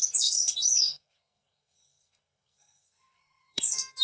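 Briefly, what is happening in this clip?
A caged male cericap songbird singing in short bursts of quick, high warbling notes that swoop up and down.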